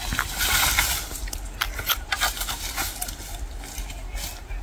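Cut branches and dry twigs rustling as they are gathered up by hand from leaf-strewn ground, with one sharp snap about two seconds in.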